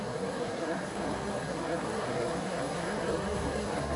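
Steady hum of kitchen machinery, a continuous whir with a few fixed tones, and a low rumble swelling near the end.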